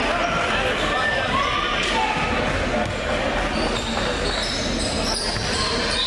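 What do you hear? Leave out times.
A basketball being dribbled on a hardwood gym floor amid indistinct chatter, echoing in a large gym. A high steady whine comes and goes several times.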